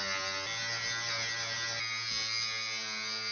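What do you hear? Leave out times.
Angle grinder with a cutting disc cutting through steel sheet: a steady high whine with the hiss of the disc on metal.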